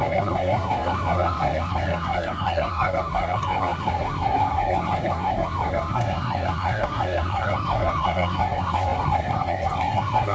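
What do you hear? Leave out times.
Ambulance sirens sounding.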